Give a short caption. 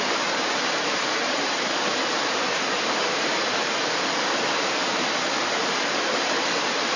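Shallow mountain stream flowing over a stony bed, a steady rush of water through a small riffle.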